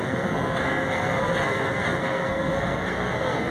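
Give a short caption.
Steady drone of a boat under way: engine hum with a faint held tone, over rushing water and wind.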